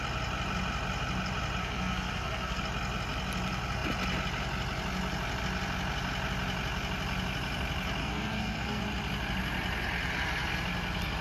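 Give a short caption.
Ford F450 Super Duty bucket truck's engine idling steadily while it powers the Terex aerial boom as the boom is raised and swung.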